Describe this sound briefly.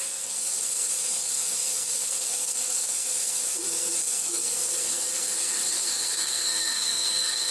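CNC mill drilling lug bolt holes in a cast iron brake rotor, under a steady hiss from the coolant nozzles.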